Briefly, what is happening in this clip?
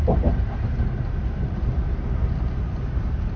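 Ford F-150 pickup driving on the highway towing a large trailer: a steady low rumble of engine and road noise.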